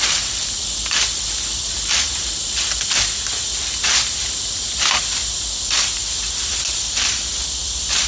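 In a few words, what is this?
cane cutter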